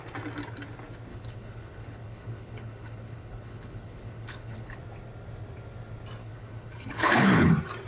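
A man gulping water from a large plastic drinking jug, quietly and steadily for several seconds, then letting out one loud voiced sigh of relief after the last swallow, about seven and a half seconds in. A few light clicks follow near the end.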